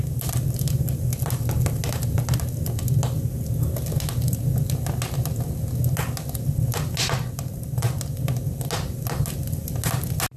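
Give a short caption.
Hinoki cypress wood burning: a dense, irregular stream of sharp crackles and pops over a steady low rumble.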